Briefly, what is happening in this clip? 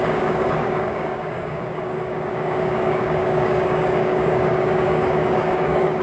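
Metal lathe running with its chuck spinning a steel workpiece, a steady whine over a rough mechanical noise.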